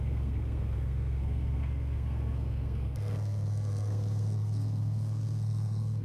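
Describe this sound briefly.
Off-road truck engine heard from inside the cab, working under load through deep snow on a tow strap behind a Jeep.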